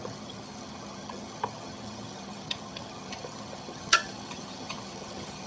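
Wooden chopsticks stirring spaghetti in a stainless-steel pot of boiling water, ticking lightly against the pot now and then, with two sharper clacks, one past the middle and one near the end, over a steady low hum.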